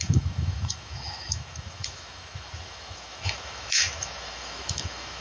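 A single sharp finger snap about three and a half seconds in, the cue to say the sentence aloud after reading it silently. A few fainter clicks and low room noise come before it.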